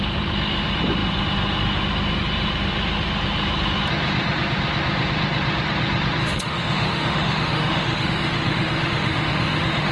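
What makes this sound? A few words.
truck crane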